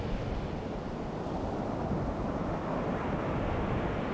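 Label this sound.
ocean waves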